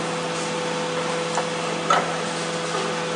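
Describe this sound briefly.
Steady machine hum with a few short, light metallic clicks and knocks as metal parts of a welding machine are handled and adjusted by hand.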